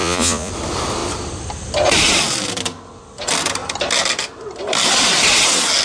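Brute Force firewood bundler wrapping stretch film around a bundle of split firewood: the wrap ring turns the film roll around the bundle in several spurts, run by a foot pedal, with the film rustling as it pulls off the roll.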